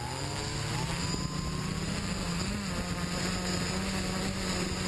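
Quadcopter's electric motors and propellers spinning up from rest: a whine rising in pitch over the first two seconds, then holding a steady hum as the quad sits ready to lift off.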